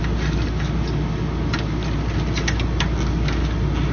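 Light plastic clicks and taps as a new desktop power-button switch is handled and pushed into its mount on the metal case, with one sharper click near the end, over a steady low hum.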